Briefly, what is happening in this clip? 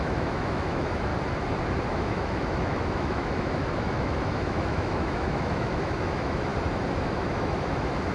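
Steady rush of river water, an even hiss that does not change.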